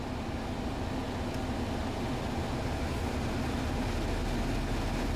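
Tesla's climate-control blower fan ramping up in auto mode with the air conditioning on, heard inside the car's cabin: a steady rush of air with a low hum that grows gradually louder as the fan speed climbs.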